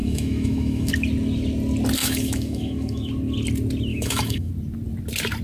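Fish splashing in a shallow muddy pool: four short wet splashes, the loudest about one and a half seconds in, over a steady low hum.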